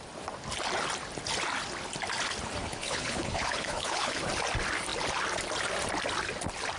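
Water splashing and sloshing around a kayak as it is paddled, with a few sharp knocks, the clearest about four and a half and six and a half seconds in.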